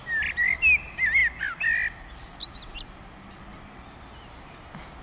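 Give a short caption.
A songbird singing one phrase: sliding whistled notes.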